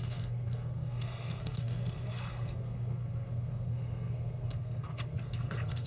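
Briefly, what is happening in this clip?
A clear planner sticker peeled off its backing sheet with metal tweezers, making scattered small crackles and clicks against plastic, over a steady low hum.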